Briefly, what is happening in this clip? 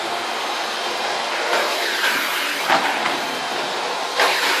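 Miele Complete C2 Powerline cylinder vacuum cleaner's 1600-watt motor running loud on a low suction setting as its floor head is pushed over a rug, with occasional sharp clicks of grit and kitty litter being sucked up.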